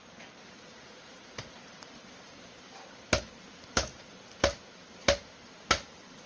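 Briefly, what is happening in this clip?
Sharp knocks of a hand tool striking material.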